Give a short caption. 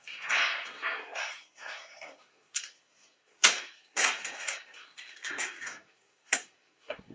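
Galvanized sheet metal being bent and handled by gloved hands, giving irregular clanks, rattles and crinkles, with a few sharp knocks.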